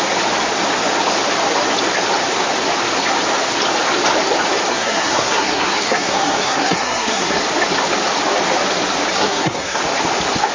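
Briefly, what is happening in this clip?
Steady rushing and bubbling of aquarium aeration: air-driven sponge filters and air lines bubbling in a row of fish tanks.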